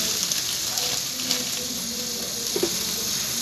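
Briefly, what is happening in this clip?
Kitchen tap running steadily into a stainless steel sink over a colander of grapes, with a plastic bag rustling a few times as the grapes are tipped out of it.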